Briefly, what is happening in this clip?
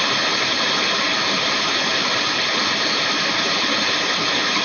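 A fan running steadily.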